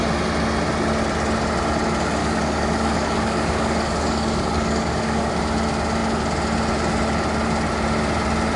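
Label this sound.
combine harvester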